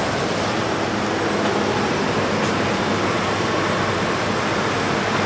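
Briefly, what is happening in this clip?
Steady rushing cabin noise inside a Boeing 787 airliner.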